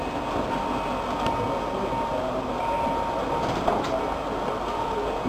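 Model trains running on a club layout: the steady rumble and whir of small locomotive motors and wheels on the track, with a sharp click about three and a half seconds in.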